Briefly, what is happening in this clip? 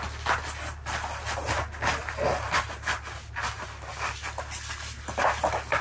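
Interlocking foam floor tiles being laid on frozen grass and pressed together by hand: scattered soft taps, rustles and scuffs.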